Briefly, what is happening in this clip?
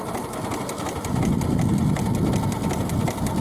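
Miniature steam road vehicles running: a steady mechanical running sound.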